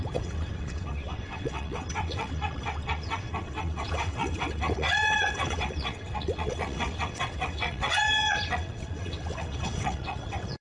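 Farmyard animal sounds: a run of soft, irregular clucking or clicking, with two short, steady, high calls about four and a half and seven and a half seconds in.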